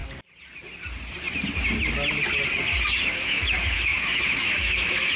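A large flock of 15-day-old broiler chicks peeping all together, many short high calls overlapping into a steady chorus that fades in over the first two seconds.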